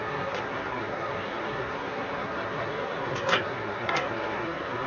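MultiPro MIG-MMA/TIG 160 A-SC inverter welder switched on and idling, its cooling fan giving a steady whir with a faint hum. Two sharp clicks a little past halfway, less than a second apart, as the cable plugs are changed over in its front sockets.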